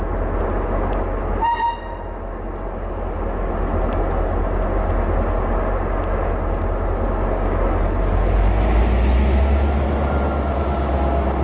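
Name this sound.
diesel locomotive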